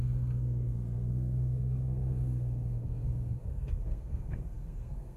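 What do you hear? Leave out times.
Car engine and road noise heard from inside the cabin while driving, a low hum whose pitch and loudness rise and fall with speed.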